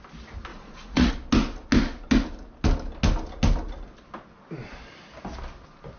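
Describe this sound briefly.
Hands knocking and thumping on the windshield glass and its rubber seal as they are worked into the frame. It comes in two runs of rapid knocks.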